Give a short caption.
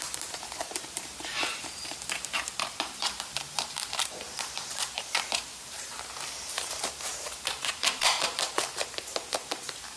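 Fingers and fingernails tapping and scratching over a new sneaker's plastic air-bubble sole and upper, making quick irregular clicks.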